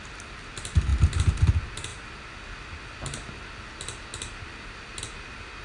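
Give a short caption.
Scattered single clicks of a computer mouse and keyboard, about a dozen, sharp and spread out, over faint room hum.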